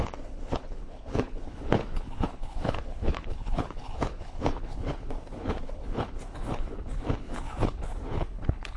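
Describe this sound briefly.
Crushed ice being chewed close to a clip-on microphone: dense, continuous crunching.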